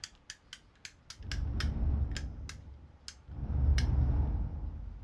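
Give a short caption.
Hand ratchet pipe cutter clicking as it is squeezed through a plastic pipe.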